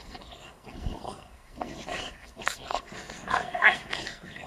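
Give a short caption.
Central Asian Shepherd Dog puppies play-fighting.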